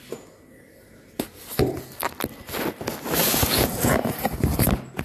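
Close handling noise on a kitchen table: a run of clicks and knocks with rubbing and rustling, starting about one and a half seconds in and thinning out near the end.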